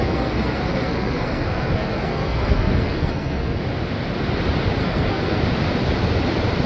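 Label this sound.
ocean waves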